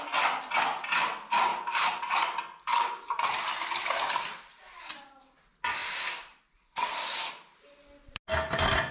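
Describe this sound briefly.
Hand trowel scraping over wet cement screed in quick repeated strokes.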